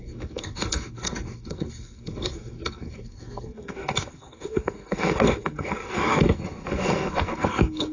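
Handling noise from an air hammer in its plastic blister packaging being turned over by hand: scattered clicks and scrapes, with sharp knocks about five and a half, six and a half and seven and a half seconds in. The tool is not running.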